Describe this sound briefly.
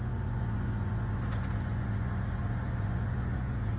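A steady low hum that does not change, with a couple of faint clicks.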